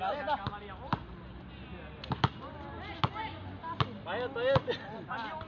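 A basketball bouncing on an outdoor concrete court, a dozen or so sharp knocks at irregular intervals, with players shouting in between.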